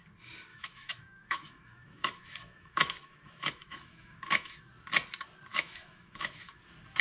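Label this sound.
knife chopping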